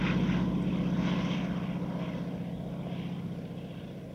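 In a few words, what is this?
airplane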